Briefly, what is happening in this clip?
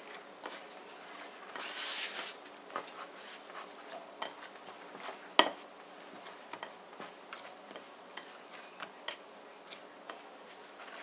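Hands kneading flour dough in a ceramic bowl: soft rubbing with scattered knocks and clinks of the bowl.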